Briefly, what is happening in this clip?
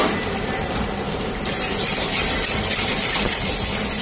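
Wire whisk stirring maize flour and water in a stainless-steel pot, ticking and clinking against the pot's sides now and then, over a steady hiss.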